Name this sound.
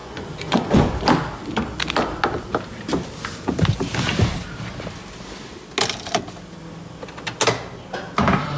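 mirror motor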